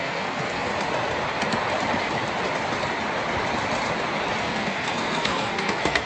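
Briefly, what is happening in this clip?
Running sound of a 7.5-inch gauge ride-on live steam train, its wheels rolling and clicking over the rails.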